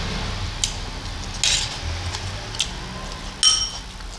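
Metal spoon clinking against a plate and glass bowls in a few sharp clicks about a second apart; the clink about three and a half seconds in, spoon against a glass bowl, rings briefly.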